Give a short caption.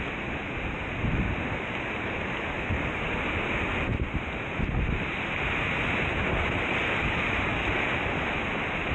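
Rushing whitewater of a creek rapid heard from inside a kayak, steady and loud, with irregular splashes of paddle strokes and wind rumbling on the microphone.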